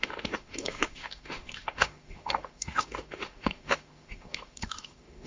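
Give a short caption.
Close-miked chewing of a soft, sticky rice cake.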